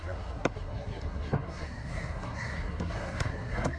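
Crows cawing among background voices, with a few sharp knife knocks on a wooden cutting block in the first two seconds.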